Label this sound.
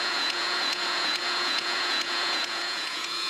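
power tool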